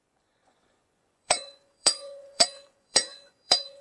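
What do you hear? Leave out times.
Hammer blows on a steel loader-boom part, each strike ringing out like metal. There are a few single blows.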